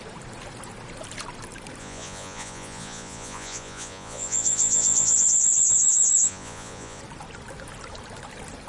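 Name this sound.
animal call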